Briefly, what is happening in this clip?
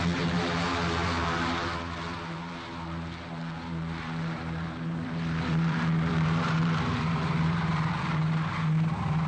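Propeller-driven piston engines of a B-29 Superfortress bomber droning steadily.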